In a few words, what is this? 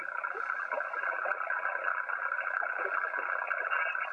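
radio receiver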